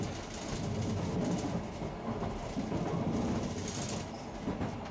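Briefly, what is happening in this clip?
Ganz-Mavag electric multiple unit running along the line, heard from inside the rear car: a steady rumble with wheels clattering irregularly over rail joints and points.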